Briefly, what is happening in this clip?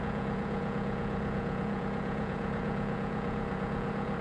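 Self-propelled crop sprayer's engine running steadily, with a hiss over the engine note.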